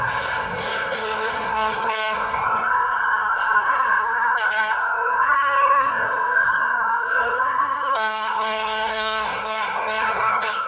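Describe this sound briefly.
FDNY fire apparatus siren wailing through traffic, its pitch snapping up again and again and sliding slowly back down each time.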